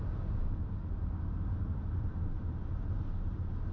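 Steady road noise inside a Peugeot car's cabin at motorway speed on a wet road: tyres and engine making an even, deep rumble.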